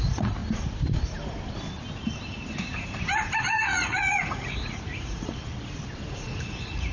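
A rooster crowing once, a single wavering call of just over a second, about two and a half seconds in. Two short dull thumps come near the start.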